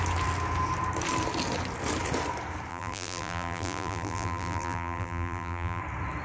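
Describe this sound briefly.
Footsteps crunching on track ballast, with scattered clicks and scrapes from the phone being handled.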